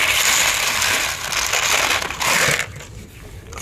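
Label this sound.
crinkling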